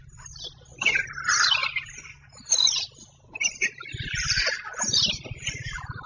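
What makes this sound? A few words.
plastic packaging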